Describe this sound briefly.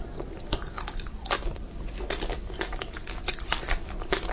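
Chewing and biting of frozen ice bars coated in matcha powder, a dense run of sharp crunches and crackles.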